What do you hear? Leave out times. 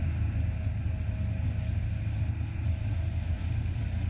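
Motorcycle engine running hard at track speed, its pitch rising and falling with the throttle and gear changes, mixed with heavy wind rush on the onboard microphone.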